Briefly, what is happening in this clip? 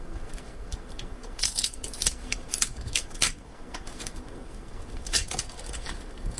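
3D-printed plastic battery vent-pipe tees being picked off a 3D printer's print bed and handled, clicking and clattering against each other and the bed in a run of sharp knocks, with a few longer rattles.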